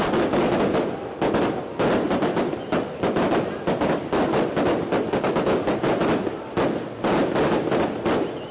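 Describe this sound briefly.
Fireworks display in a dense, rapid barrage of aerial shells bursting, loud bangs and crackles following one another almost without a break, like machine-gun fire.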